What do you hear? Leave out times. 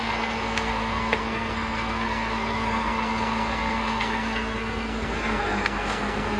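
MAN truck's diesel engine running steadily while it powers the Palfinger crane's hydraulics.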